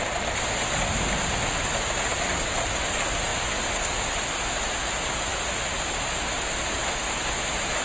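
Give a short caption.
Heavy thunderstorm rain pouring down in a dense, steady hiss.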